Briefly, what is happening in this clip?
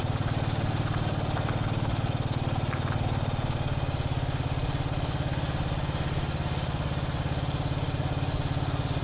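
Motorcycle engine running steadily while riding, heard close up from on the bike, with road and wind noise.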